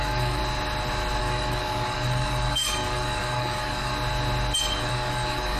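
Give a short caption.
Steady hum of running machinery in a ship's engine room.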